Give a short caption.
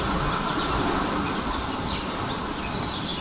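Birds chirping over a fading background.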